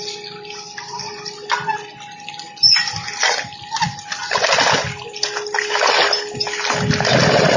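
Water and mud sloshing and splashing in uneven bursts as a CRIJAF amphibious weeder's two rotor cones and boat-shaped float are pushed through a flooded rice paddy, with a sharp knock about three seconds in.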